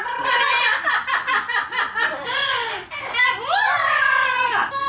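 Amazon parrots vocalizing in a rapid stream of pitched, chattering calls, with one rising-then-falling whistled glide about three and a half seconds in.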